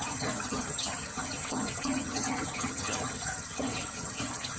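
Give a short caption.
A bath bomb fizzing in bathwater: a steady hiss of bubbles with small irregular crackles and pops.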